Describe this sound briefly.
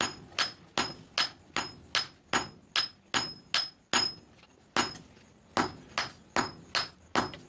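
Hand hammer forging a red-hot steel knife blade on an anvil.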